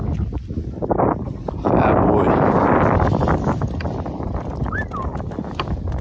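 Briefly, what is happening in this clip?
A chain pickerel flopping in a rubber-mesh landing net, in several bursts of thrashing and knocking.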